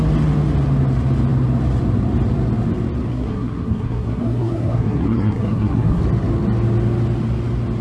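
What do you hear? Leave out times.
Car engine heard from inside the cabin while lapping a race track.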